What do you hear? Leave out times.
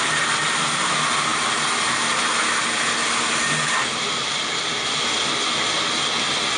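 Large sawmill band saw ripping a log lengthwise: the steady, loud hiss and whine of the blade cutting through the wood over the running motor.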